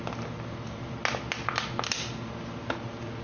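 A few light clicks and taps from a spice container being handled, in a cluster about a second in and once more near the end, as ground black pepper is readied for the pot. A steady low hum runs underneath.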